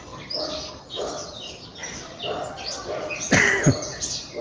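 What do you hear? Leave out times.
Small songbirds chirping and twittering in a morning chorus.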